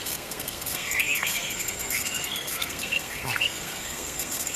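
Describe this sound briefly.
Creekside bush ambience: birds chirping on and off over a thin, high, steady insect drone that comes and goes.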